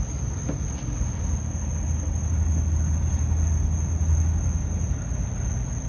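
Insects trilling steadily in one unbroken high tone, with a low rumble underneath and a few faint clicks near the start and near the end.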